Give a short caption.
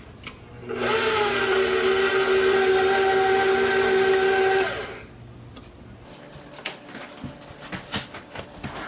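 Stainless steel mixing bowl clanking as it is set onto a stand mixer.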